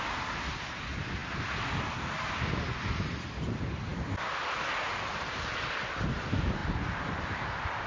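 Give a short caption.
Cars passing on the road, their noise swelling and fading, with wind gusting on the microphone for most of the stretch.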